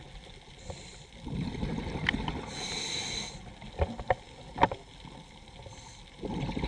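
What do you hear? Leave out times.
A scuba diver breathing through a regulator underwater.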